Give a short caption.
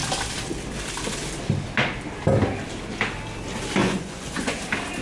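A plastic tub knocking and scraping against a plastic cattle feed trough as feed is tipped into it. There are several sharp knocks.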